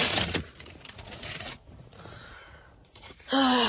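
Phone handling noise and clothing rustle inside a pickup truck cab, loudest in the first half-second, with scraping and a faint jangle. About three and a half seconds in comes a short pitched creak or groan with a slightly falling pitch.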